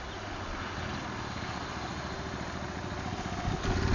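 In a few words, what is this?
scooter engine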